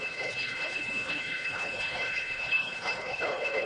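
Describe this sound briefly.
Three-rail O-gauge model freight train rolling past.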